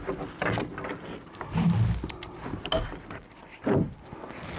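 A kayak hanging on wall-mounted storage hooks is handled and shaken to check that it sits firmly. There is a run of knocks and scrapes, a dull thump about one and a half seconds in, and a sharp click soon after.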